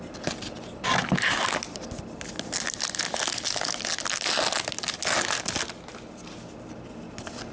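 A foil Upper Deck Series 2 hockey card pack being crinkled and torn open by hand: a short burst of crackling about a second in, then about three seconds of louder tearing and crinkling in the middle.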